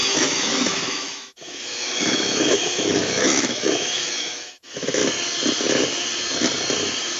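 Electric mixer running at high speed, its beaters whipping Swiss meringue toward stiff peaks in a steel bowl: a steady motor whine with a rougher churning from the beaters. It cuts out abruptly twice.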